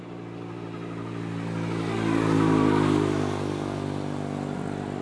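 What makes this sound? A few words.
rooster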